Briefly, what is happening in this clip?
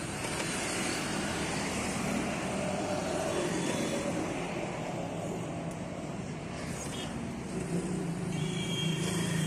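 Steady motor-vehicle engine and traffic noise.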